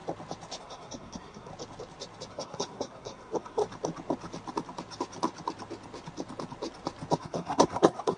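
Scratch-off card being scratched off, a fast run of short scraping strokes that grows louder near the end.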